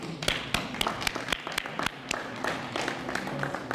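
Small group applauding, one pair of hands standing out with sharp, even claps about four a second; it dies away near the end.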